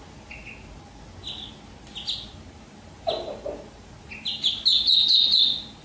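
Ducklings peeping: a few single high peeps, then a rapid run of louder peeps about four seconds in. A brief lower-pitched call sounds about three seconds in.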